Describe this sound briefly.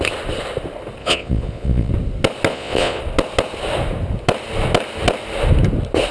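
Handgun shots fired in quick pairs and short strings from the shooter's own pistol during a timed IPSC course of fire, about thirty in all.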